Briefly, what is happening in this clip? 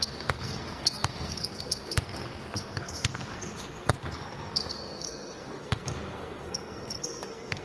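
A basketball bouncing on a hardwood gym floor during play, with repeated short dribble knocks, high sneaker squeaks from players cutting on the court, and players' voices calling out.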